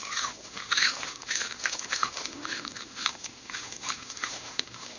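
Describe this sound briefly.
Close-miked biting and chewing of crispy garlic fried chicken: dense crackling crunches of the fried coating throughout.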